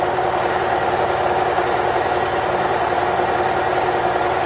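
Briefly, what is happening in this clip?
Film projector running steadily.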